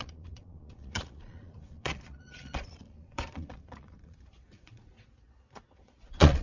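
Distant thunder rumbling and fading under scattered sharp knocks and taps, with one loud thump near the end.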